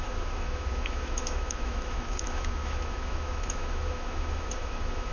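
Several sharp computer mouse clicks, scattered unevenly, over a steady low electrical hum.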